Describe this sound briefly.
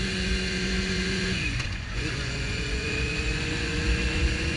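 Suzuki GSX-R750's inline-four engine accelerating from low speed.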